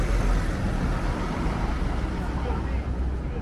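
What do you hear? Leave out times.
City street traffic.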